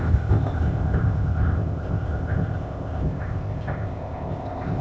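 Steady low rumble of a rubber-tyred Tokyo Monorail car running at speed, heard from inside the car.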